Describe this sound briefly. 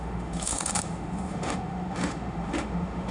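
Crunching on potato chips.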